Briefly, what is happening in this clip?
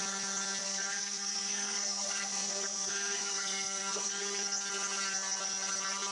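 Black+Decker random orbital sander running steadily on a rusted steel shovel blade, sanding off the rust, with a loud electric motor hum and a high whirr.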